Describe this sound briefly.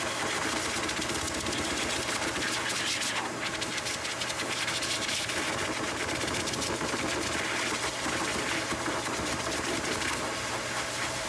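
Blow dryer running steadily on its high setting, blowing air onto a Pomeranian's wet coat to dry it, the rush of air rising and falling a little as it is moved.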